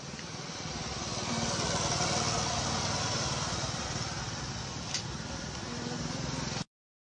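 An engine running, with a steady low pulsing, swelling louder about one and a half seconds in and then slowly easing; the sound drops out abruptly near the end.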